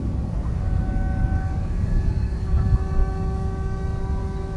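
Electric motor and propeller of a Hobbyking Teksumo foam delta wing whining at a steady pitch in flight, over a low rumble.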